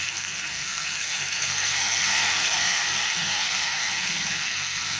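Tamarind water poured in a thin stream into a hot kadai of frying tomato-onion masala, making a steady sizzling, trickling hiss that swells slightly about halfway through.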